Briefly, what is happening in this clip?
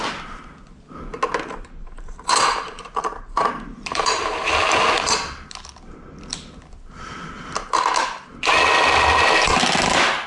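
Bosch cordless driver running bolts into rivnuts in an aluminium bracket, in short bursts.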